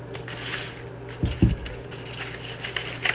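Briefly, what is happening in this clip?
Fresh ears of corn being husked by hand: green husks and silk torn and peeled away in repeated irregular tearing and crackling rasps.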